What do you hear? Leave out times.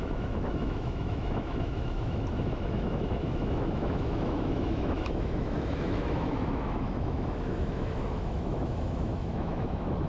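Juiced HyperScrambler 2 electric bike being ridden: a steady rush of wind on the microphone and tyre noise.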